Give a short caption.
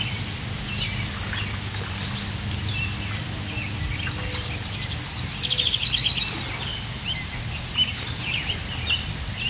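Outdoor pond-side ambience: small birds chirping throughout.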